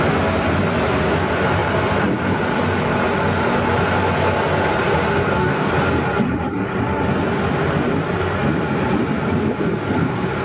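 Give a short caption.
Lifted Jeep Cherokee's engine running at fairly steady revs under load as it drives through deep mud, its tyres churning the mud.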